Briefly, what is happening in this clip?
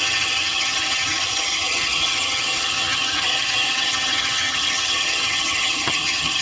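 Electric gearmotor turning a small spur gear around the large ring gear of a robot's waist-rotation drive: a steady motor whine with gear-meshing noise. The small gear is held in mesh by a spring-loaded self-tensioning mount.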